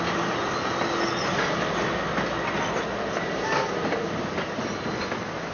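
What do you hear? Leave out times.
Metro-North passenger train rolling past close by.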